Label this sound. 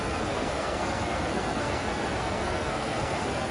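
river, motorcycle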